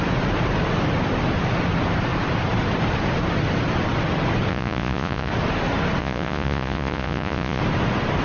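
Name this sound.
waterfall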